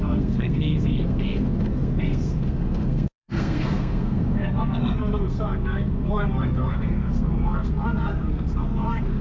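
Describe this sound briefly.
Morris Minor's four-cylinder engine and road noise heard from inside the cabin while driving: a steady low drone under the talk.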